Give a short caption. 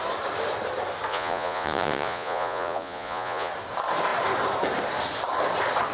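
Tenpin bowling balls rolling down the lanes, a steady rumble broken by clattering knocks of pins being struck.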